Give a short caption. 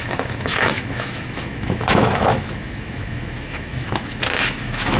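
Stiff pages of a ring-binder photobook being turned by hand: a few faint, short swishes and rustles.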